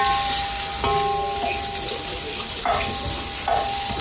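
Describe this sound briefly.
Onions sizzling in hot oil in a non-stick wok while a wooden spoon stirs them.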